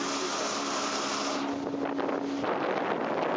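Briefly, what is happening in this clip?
Yamaha outboard motor running at speed, a steady engine hum over the rush of the wake.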